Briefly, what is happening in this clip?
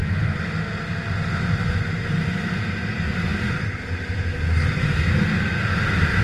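Snowmobile engine running at speed on a snow trail, a steady drone.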